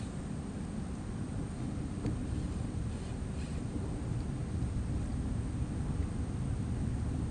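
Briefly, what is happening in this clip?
Wind buffeting the microphone, a steady low rumble.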